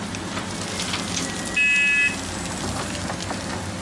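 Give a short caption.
Large Caterpillar hydraulic excavator's diesel engine running steadily under load while it digs and loads dump trucks.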